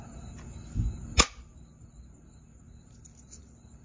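Copper bopper striking the edge of a jasper preform: a dull thump about a second in, then one sharp crack as a flake comes off. Crickets chirp steadily in the background.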